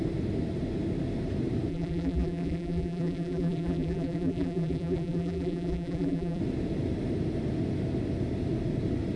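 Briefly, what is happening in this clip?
Steady cabin noise inside a passenger aircraft in flight: engine and airflow noise, an even low rumble that does not change.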